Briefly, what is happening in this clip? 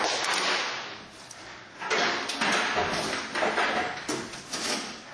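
Crowd noise in a large hall, with scattered thuds and slaps.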